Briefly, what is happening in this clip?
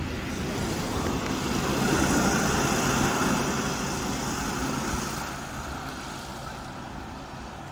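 A Ford police SUV drives past.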